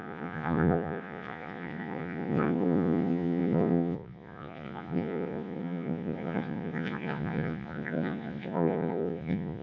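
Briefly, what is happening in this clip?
Muffled water noise heard through a camera held underwater: water churning and bubbles, with scattered clicks and knocks throughout.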